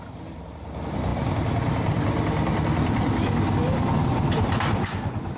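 Motorboat engine running steadily, growing louder about a second in.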